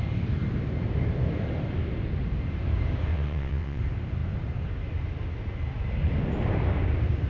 MSP Dog Park - MSP Dog Park 2022--7-10 18 1827
The sounds of the dog park next to Minneapolis/Paul International Airport. This is a great spot to watch planes when aircraft are landing on runway 12R. In this recording aircraft can be heard landing and taking off on Runway 12R and 12L and taking off on Runway 17. Some people and dogs can also be heard going by on the path.